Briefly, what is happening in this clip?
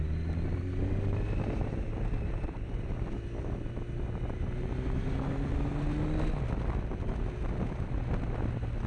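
Honda CBR900RR Fireblade's inline-four engine running while riding.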